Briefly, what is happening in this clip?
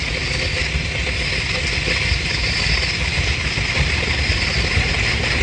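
Steady chirring of night insects, crickets among them, over a low rumble.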